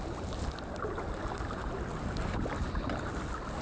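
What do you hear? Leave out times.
Wind buffeting the microphone over the steady rush of a flowing river.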